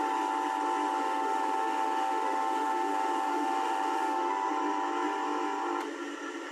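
Bench grinder running with an MDF wheel, a steel wire held against the spinning rim giving a steady high whine. The whine cuts off suddenly about six seconds in as the wire comes away, and the grinder's lower hum carries on.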